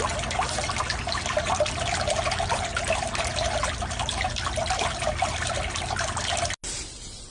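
Swimming-pool water trickling steadily, with many small splashes. It cuts off about six and a half seconds in, and a single brief thump follows near the end.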